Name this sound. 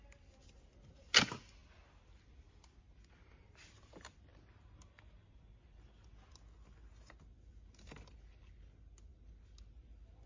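plastic packaging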